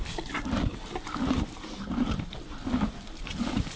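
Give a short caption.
A horse eating feed while being brushed.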